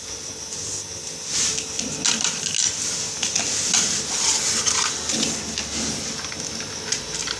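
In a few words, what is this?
handling tools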